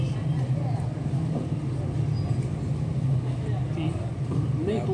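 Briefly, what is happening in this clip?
Busy street ambience.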